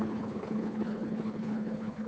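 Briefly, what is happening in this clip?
Tandem-rotor military helicopter hovering low, its engines and rotors running with a steady hum.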